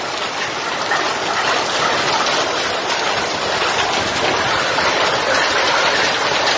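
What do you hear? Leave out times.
Heavy hail pelting the ground in a dense, continuous hiss.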